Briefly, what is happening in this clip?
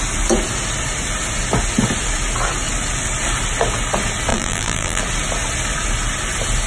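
Ground beef with chopped onion and garlic sizzling steadily in a frying pan, with a few light clicks and taps of a slotted spatula against the pan.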